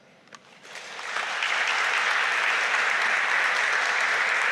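Audience applauding. The clapping starts about a second in, builds within half a second and then holds steady.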